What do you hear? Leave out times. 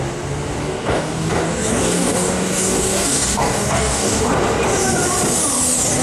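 Kintetsu 2430-series electric train pulling out and accelerating past. Its motor hum climbs in pitch in steps, the wheels clack over the rail joints at a quickening rate, and hissing squeals come and go.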